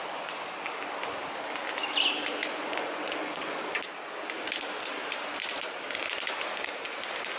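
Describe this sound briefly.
Small wood fire crackling under a cooking pot.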